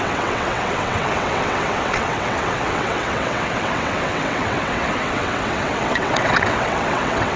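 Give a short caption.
Tall waterfall pouring over rock in full flow, a steady, even rush of falling water.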